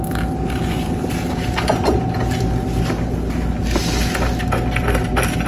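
Small clicks and rattles of bolts and nuts being fitted by hand to a metal bracket on a plastic brake-light housing, with a couple of sharper clicks about one and a half seconds in, over a steady faint hum.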